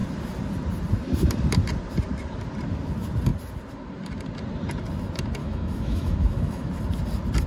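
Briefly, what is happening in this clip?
Hands fitting tubing and hose clamps: scattered small clicks and taps, over a low rumble of wind on the microphone.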